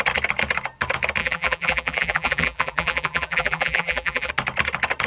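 Rapid computer keyboard typing: a quick, even stream of key clicks with a brief pause about a second in.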